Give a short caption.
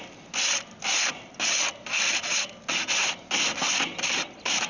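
Crumpled aluminum foil scrubbed back and forth across the metal cooking grate of a Weber charcoal kettle grill, cleaning it in place of a grill brush.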